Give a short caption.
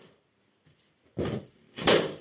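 Latex party balloons squeezed and stomped on by socked feet until they burst: five loud pops spread through, with rubbery squeaking, rubbing and softer thuds while the balloons are pressed between bursts.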